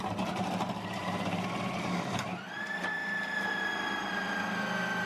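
Compact Cook Elite kitchen robot's motor driving its slicing-and-grating disc, shredding carrots pushed down the feed tube. There are about two and a half seconds of grinding, then the motor's whine rises and holds steady once the carrots are through.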